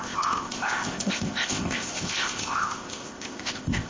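Small dogs play-fighting: several short vocal noises from the dogs over the scuffle of their paws and claws on a wooden floor, with a loud thump about three and a half seconds in.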